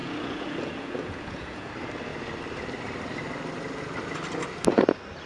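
A Hyundai sedan drives up and pulls in, its engine and tyres making a steady running noise. About four and a half seconds in, a brief, loud sharp sound cuts across it.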